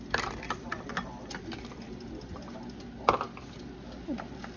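Wooden spoon stirring stir-fried meat and vegetables in a stainless steel pan: scattered clicks and knocks of wood on metal, the loudest about three seconds in, over a faint steady background.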